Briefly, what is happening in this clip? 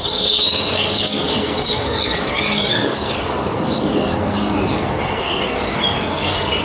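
Songbirds singing in four short, bright bursts of high chirps and whistles.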